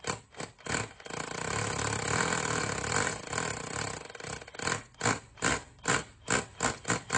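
Bosch GBH18V-26D 18 V brushless SDS-plus rotary hammer hammering its bit into a slab in chisel (hammer-only) mode. It starts in quick pulses of about three a second, runs steadily for about three seconds, then goes back to quick pulses and stops just before the end.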